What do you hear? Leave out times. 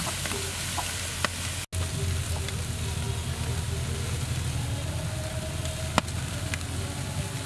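Whole marinated quail sizzling on a hot metal grill grate, a steady frying hiss with scattered sharp pops and clicks.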